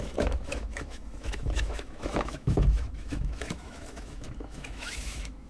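A cardboard product box being opened by hand: flaps and card handled with rustling and clicking, a single thump about two and a half seconds in, and a brief hissing rustle of packaging near the end.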